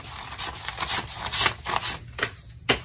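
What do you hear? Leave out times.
Paper banknotes rustling and flicking as they are counted by hand and slipped into a cash holder, with irregular clicking key presses on a round-keyed desk calculator.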